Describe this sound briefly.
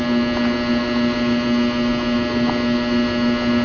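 A steady electrical hum at one unchanging pitch, with a few faint clicks.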